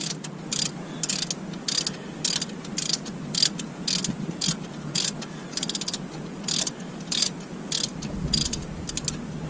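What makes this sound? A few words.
ratchet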